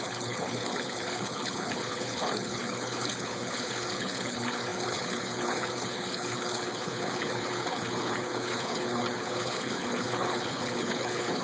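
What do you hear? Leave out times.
A 1986 Lady Kenmore top-loading washer filling at start-up: a steady rush of water pouring into the tub.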